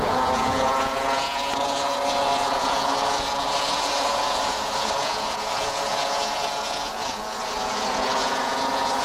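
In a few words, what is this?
car engine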